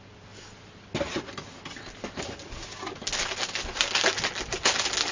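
Rustling and crinkling of packaging as a cardboard box is handled and its lid lifted open. A single knock about a second in, then the crinkling grows denser from about halfway.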